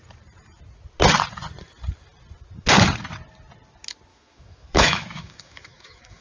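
Three shots from a Colt percussion revolver firing black powder offhand, spaced about two seconds apart, each a sharp crack with a short echo after it.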